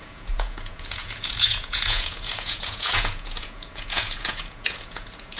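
Foil wrapper of a trading card pack being torn open and crinkled by hand, in a run of rustling, crackling tears over a few seconds, then a few small clicks as the cards come out.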